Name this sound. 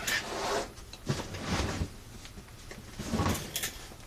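rummaging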